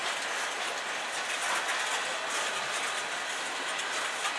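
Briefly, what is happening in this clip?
Freight train cars rolling past.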